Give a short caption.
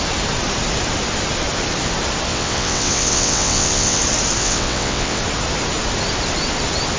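Summer meadow ambience: a steady rushing noise of wind in the grass and on the microphone.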